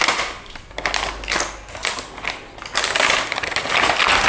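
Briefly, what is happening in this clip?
Polythene wrapping crinkling and rustling irregularly as a ceiling fan blade is pulled out of it.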